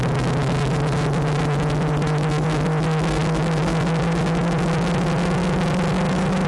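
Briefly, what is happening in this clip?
Extremely loud, heavily distorted audio: a steady low drone under a harsh wall of noise, held at a flat, clipped level throughout, the blown-out sound of a deliberately overdriven meme edit.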